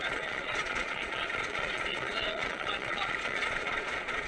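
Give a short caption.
Vintage tractor engine running steadily while driving along under way.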